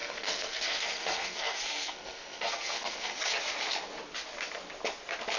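Paper rustling and crinkling as sheets are handled, with irregular light taps and clicks.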